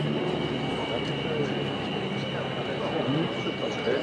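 UTVA Lasta 95 single-engine propeller trainer on its landing approach, its engine and propeller giving a steady drone with a thin high whine above it.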